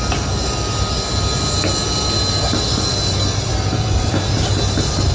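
A steady low rumble and hum, with scattered light clinks of steel spoons against steel pots as papad batter is scooped and spread; the clinks come more often near the end.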